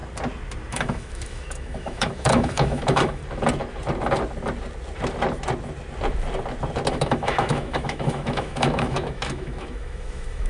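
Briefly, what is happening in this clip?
Hand ratchet with a 10 mm socket and extension clicking in several bursts as the trunk-latch bolts are backed out, with metal clinks of the tool being handled.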